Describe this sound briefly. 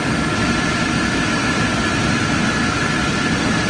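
Steady machinery noise in an IMAX 70mm film projection booth, with two faint steady tones.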